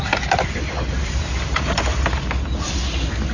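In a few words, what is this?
chicken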